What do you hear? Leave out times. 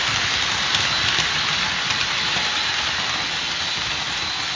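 Model freight train rolling past on the track: a steady clatter and hiss of wheels on rails with small clicks.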